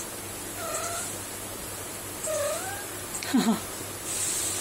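Bengal cats calling: faint, short high mews about a second in and again past the middle, then a louder, lower two-note call about three and a half seconds in.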